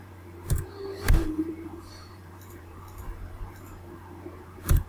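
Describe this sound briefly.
Four sharp computer-input clicks from a mouse and keyboard, in two pairs.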